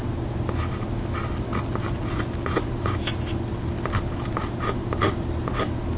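Pencil scratching on a painting panel in short, irregular strokes as a leaf outline is sketched, over a faint steady low hum.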